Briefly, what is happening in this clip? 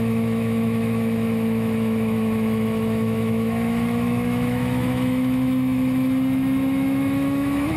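BMW S1000RR's 999 cc inline-four engine pulling steadily at part throttle.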